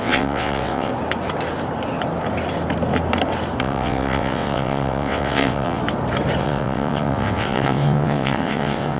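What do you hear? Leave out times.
Sewer inspection camera's push-rod cable being pulled back out of the line.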